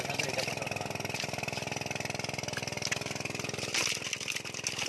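A small engine running steadily at idle, an even, fast-pulsing drone, with a few sharp knocks about four seconds in.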